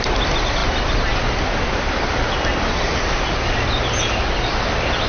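Outdoor ambience: a steady low rumble, with a few faint bird chirps in the middle and a single light click about half a second in.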